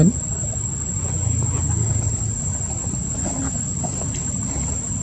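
Insects keeping up a steady, high-pitched drone on one unbroken tone.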